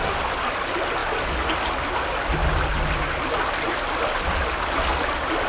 river Alzette flowing, heard under the brigde
(Sony PCM D50)